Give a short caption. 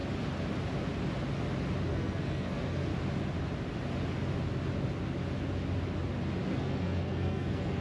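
Harbour ferry under way: the steady low drone of its engines under the constant rush of the churning wake water.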